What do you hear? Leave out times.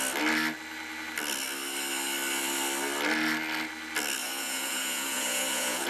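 Mini wood lathe running while a hand-held chisel cuts a spinning wood dowel.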